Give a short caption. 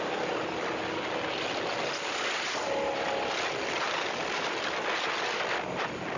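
Wooden mahogany motorboat's engine running under way over the rush of water.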